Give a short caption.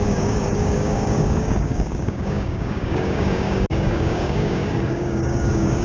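Dirt late model's GM 604 crate V8 at racing speed, heard from inside the car's cockpit.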